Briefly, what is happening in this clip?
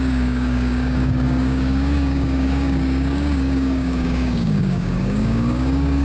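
Snowmobile engine running steadily, its pitch dropping and climbing back several times as the throttle is eased off and opened again.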